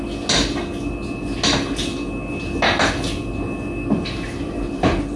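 Spatula stirring pork and carrots in a multicooker's inner pot: a series of short, irregular scrapes and knocks against the pot.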